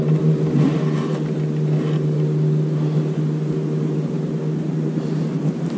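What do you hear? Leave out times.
A steady, even-pitched engine hum.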